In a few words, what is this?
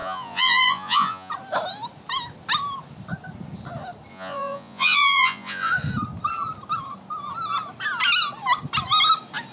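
puppy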